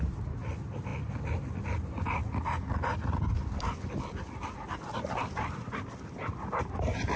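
XL American bully puppies play-fighting, making short dog noises one after another from about one and a half seconds in, with two louder bursts near the end.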